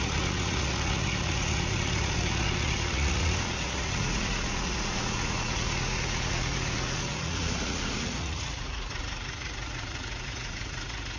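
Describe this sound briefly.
Heavy diesel machinery engine running steadily at a low, even speed.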